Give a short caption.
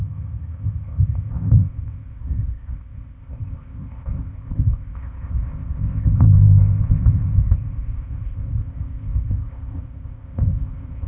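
Outrigger canoe under paddle: a steady low rumble of wind on the microphone and water splashing from the paddle strokes, with a few sharp knocks.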